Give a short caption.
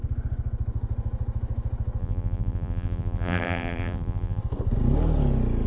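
Bajaj Dominar single-cylinder motorcycle engine idling with a steady, even throb.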